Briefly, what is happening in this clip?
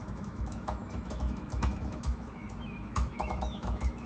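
Typing on a Mac keyboard: quick, irregular key clicks throughout, with short bird chirps scattered in the background.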